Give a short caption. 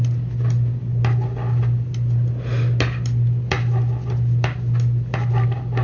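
Metal knitting needles clicking and tapping together as stitches are purled, a series of light, irregular clicks over a steady low hum.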